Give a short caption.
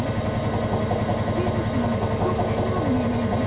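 Interior of a stopped streetcar with its onboard machinery running: a steady low drone with a fast pulsing beat.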